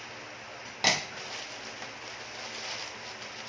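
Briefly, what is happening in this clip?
Ceramic bio-filter rings (pore rings) clinking against each other and the plastic filter tray as they are tipped from a plastic bag into an overhead filter compartment.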